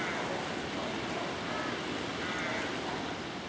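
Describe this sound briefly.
Swollen river running steadily, a constant rushing hiss, with a duck quacking several times over it.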